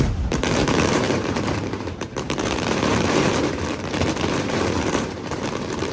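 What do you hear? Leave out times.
Fireworks barrage: many shells and effects going off at once in a dense, continuous crackle of bangs.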